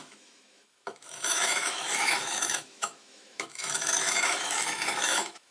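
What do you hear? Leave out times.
Wet sharpening stone rubbed back and forth along the steel blade of an antique drawknife, honing the edge.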